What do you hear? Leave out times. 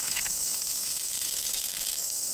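Steady high-pitched chorus of insects, with a few faint scattered clicks and knocks.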